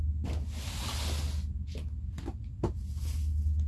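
Rustling and a few light knocks from someone rummaging off-camera to fetch something, over a steady low electrical hum. There is a longer rustle in the first two seconds, sharp clicks a little past halfway, and a second, fainter rustle near the end.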